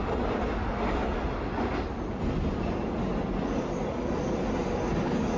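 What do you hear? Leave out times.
Rusich (81-740/741) metro train running, heard inside the car.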